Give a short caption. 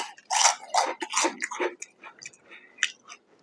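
Crunchy Funyuns onion-ring snacks crackling.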